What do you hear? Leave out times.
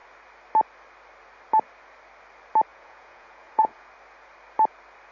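Received audio from an FM amateur radio repeater.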